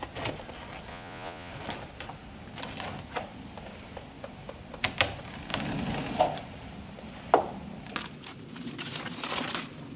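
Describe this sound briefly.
Sheet of foil reflective barrier crinkling and rustling as it is pressed and folded into a window opening.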